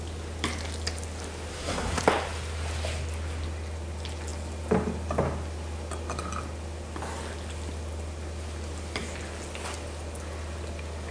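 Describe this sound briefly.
Wooden chopsticks stirring and tossing sauced instant noodles on a ceramic plate: soft wet rustling of the noodles, with scattered taps and clicks of the chopsticks against the plate.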